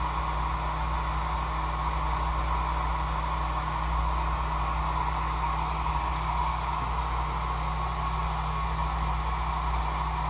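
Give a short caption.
Britania Travel 1200 W compact hair dryer running steadily, its nozzle held against the plastic underside of a computer mouse to heat it.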